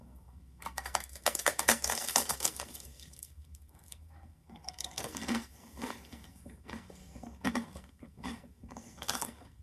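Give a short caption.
Someone bites into a hard-toasted garlic-butter baguette toast.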